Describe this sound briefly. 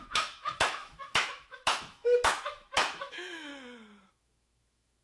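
A person laughing hard.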